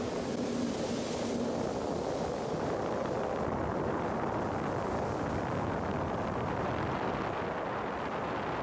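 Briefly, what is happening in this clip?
Jet ski under way across shallow water.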